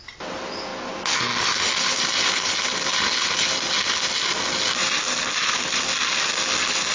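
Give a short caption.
Electric arc welding on steel.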